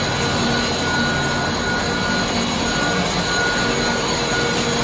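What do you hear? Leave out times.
Machinery of a can-making production line running: a steady mechanical drone with constant hum tones.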